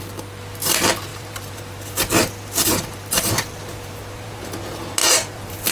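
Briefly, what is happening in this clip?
Kitchen knife dicing an onion on a cutting board: sharp knocks of the blade striking the board, coming in irregular runs of quick chops with short pauses between.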